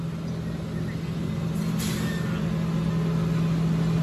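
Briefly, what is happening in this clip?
HD300 hybrid shunting locomotive running with a steady low engine hum that grows louder as it moves up to couple onto the train.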